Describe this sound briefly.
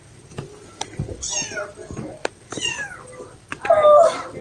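A cat meowing repeatedly.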